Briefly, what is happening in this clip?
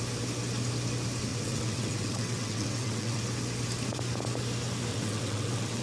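Reef aquarium equipment running: a steady low hum with a wash of trickling, bubbling water from the tank's circulation.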